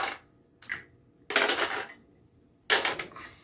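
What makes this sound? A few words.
plastic toys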